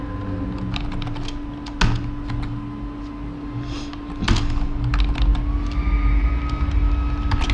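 Typing on a computer keyboard: keys tapped in short, irregular runs, with a couple of louder single key strikes. A steady low hum runs underneath.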